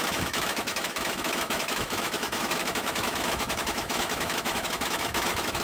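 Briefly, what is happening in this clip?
Flying roller coaster train climbing the chain lift hill: a rapid, even clatter of clicks from the lift chain and anti-rollback ratchet.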